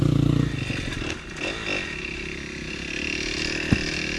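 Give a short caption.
Off-road motorcycle engine running and revving up and down as the bike rides a trail.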